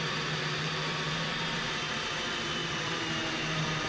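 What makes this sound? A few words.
chain mortiser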